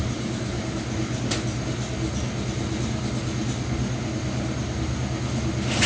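Steady low hum, with a single sharp click about a second in and a brief hiss near the end.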